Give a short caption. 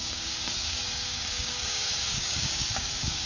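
Chopped onions frying in oil in a wide metal pan, sizzling steadily, with a metal spatula stirring and scraping against the pan.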